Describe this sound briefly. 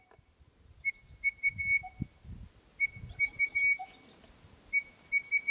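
Male crested bellbird singing.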